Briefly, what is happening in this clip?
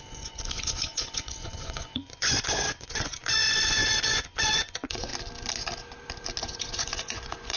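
Plastic charger and battery casings being taken apart by hand with Torx screwdrivers.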